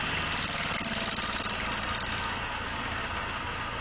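Homemade axial-flux permanent-magnet motor/generator with fibreglass rotor discs, driven by a DC motor controller and running with a steady hum. A fast, high-pitched rattle sits over the hum from about half a second in to just past two seconds.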